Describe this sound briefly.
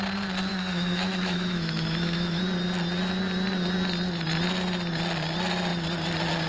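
Quadcopter's electric motors and propellers droning, heard from a camera mounted on the airframe.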